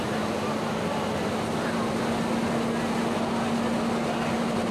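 Fire engine running steadily at a fire scene, a constant hum under a broad rushing noise of hose streams and fire, with faint voices in the background.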